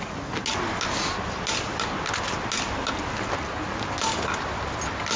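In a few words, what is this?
knocks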